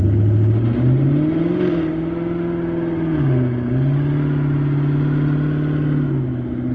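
Car engine revved and held at high revs during a burnout. The pitch climbs and holds, dips briefly about three seconds in, climbs back and holds again, then falls away near the end.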